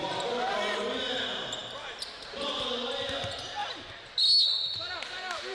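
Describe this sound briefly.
Basketball game in a large echoing gym: voices from the crowd and court, with a basketball bouncing on the hardwood floor.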